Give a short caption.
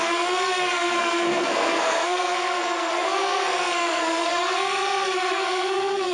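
Walkera F210 3D racing quadcopter's brushless motors and propellers whining, the pitch rising and falling constantly as the throttle changes.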